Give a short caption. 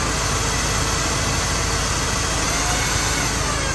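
Tractor engine idling steadily.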